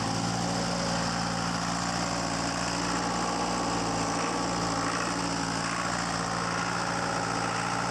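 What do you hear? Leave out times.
John Deere 4045DF150 four-cylinder 4.5-litre diesel genset engine, just started and running.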